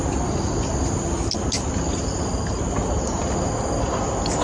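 Forest ambience with faint insect calls over a steady low rumble, and two sharp ticks close together about one and a half seconds in.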